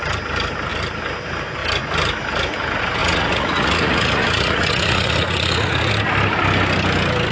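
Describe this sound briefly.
Diesel engines running.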